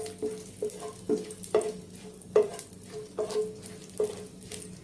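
Whole spices sizzling in hot oil in a nonstick kadai, stirred with a slotted spatula that knocks against the pan about twice a second, each knock with a short ring. This is the tempering of cumin seeds and whole garam masala: cardamom, cloves and cinnamon.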